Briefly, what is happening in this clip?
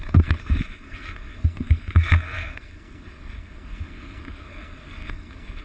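Skis hissing and swishing through powder snow.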